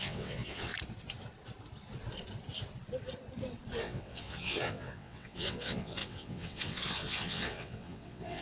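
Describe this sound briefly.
Irregular rustling and crinkling of grass and a dry leaf sheath with scattered sharp clicks, as a swamp eel is pinned with a wire spear and handled.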